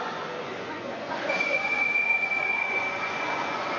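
A referee's whistle blown in one long, steady, high-pitched blast, starting about one and a half seconds in and cutting off sharply after about two and a half seconds, typical of a signal ending a timeout.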